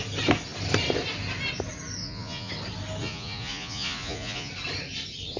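Gouldian finches shifting about inside a plastic shipping box, with a few light taps in the first two seconds and faint chirps.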